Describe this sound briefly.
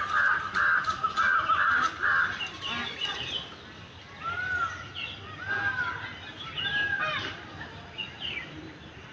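Birds calling.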